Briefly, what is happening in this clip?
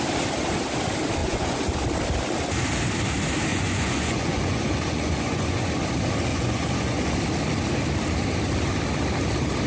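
Water released through the open spillway gates of Gangapur dam, churning and rushing in a steady dense roar of white water. The tone of the rush shifts abruptly a few times.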